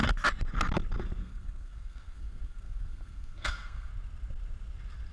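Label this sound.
airsoft gun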